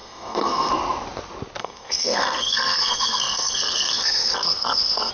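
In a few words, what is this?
sauce packet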